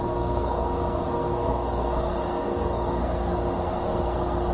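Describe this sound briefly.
Delta DJ-20 jointer running at full speed with a steady hum while a board is fed across its cutterhead.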